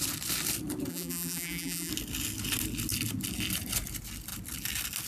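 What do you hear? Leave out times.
Crinkly green sheet material being crumpled and twisted in the fingers: faint, irregular crinkling with scattered sharp crackles.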